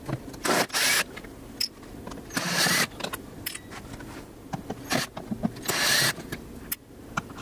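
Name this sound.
cordless drill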